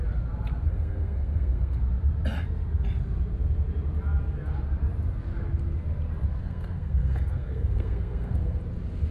Gongyuan Rd., Hualien City - Community center
in the Community activity center for the elderlyAfternoon at the community center of the square, Sony PCM D50 + Soundman OKM II
5 November 2013, 14:36